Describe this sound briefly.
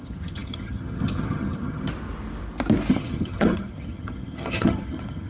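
Hard plastic Gekko toy case being handled and worked open by hand: scattered plastic clicks, taps and knocks.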